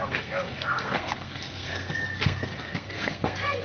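Hand pruning shears snipping through twigs: two sharp clicks about a second apart, the first the louder, over children's voices in the background.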